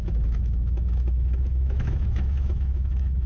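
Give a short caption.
Toyota Hilux's swapped-in Lexus 1UZ-FE V8 heard from inside the cab while driving.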